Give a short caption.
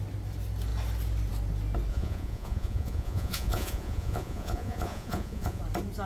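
Heavy Chinese cleaver chopping roast pork belly on a thick wooden chopping block.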